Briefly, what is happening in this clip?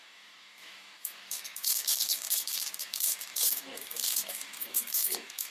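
Foil trading-card pack wrapper crinkling and tearing as it is opened and the cards are slid out.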